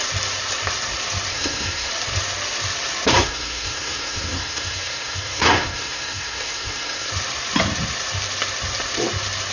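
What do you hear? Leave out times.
Onion frying in hot oil in a pan, sizzling, with a few sharp knocks of a utensil against the pan.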